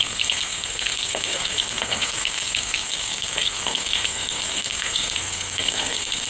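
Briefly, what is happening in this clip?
Forest riverside ambience: a steady high insect-like drone over rushing water, with many scattered small crackles and clicks.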